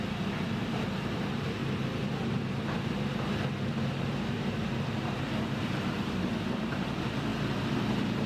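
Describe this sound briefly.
Air-cooled radial aircraft engine on a hot-rod truck, running steadily on its first firing with an even, unchanging drone.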